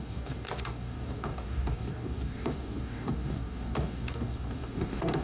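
Scattered light clicks and ticks of a screwdriver working on the plastic housing of a Samsung washing machine control board as its screws are undone, with a louder knock near the end.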